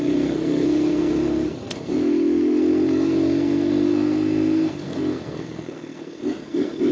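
Viper 150cc dirt bike's single-cylinder engine pulling hard under throttle, loud and steady, with a short break in the sound about two seconds in. About five seconds in the throttle is rolled off and the engine drops to a lower, uneven running.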